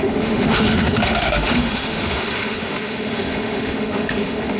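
Menzi Muck M545x walking excavator running steadily as its hydraulic demolition grapple crushes reinforced concrete. About a second in there is a loud burst of crunching and cracking concrete lasting about a second, and a single sharp knock comes near the end.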